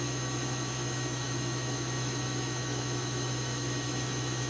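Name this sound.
machine hum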